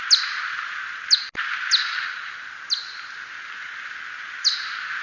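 대륙쇠큰수염박쥐 whiskered bat echolocation calls, brought down into hearing range: five short chirps, each sweeping downward in pitch, at uneven intervals over a steady hiss. The sound cuts out for an instant just under one and a half seconds in.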